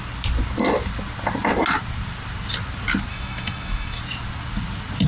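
Scattered small plastic clicks and light knocks from a wire plug connector being pushed together and a small plastic hall flow sensor being handled on a wooden tabletop. Several come in the first two seconds, and a couple more a little after five seconds.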